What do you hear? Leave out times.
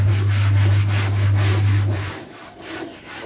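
A cloth duster is rubbed back and forth across a chalkboard, wiping off chalk writing.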